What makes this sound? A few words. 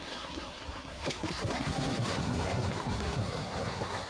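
wind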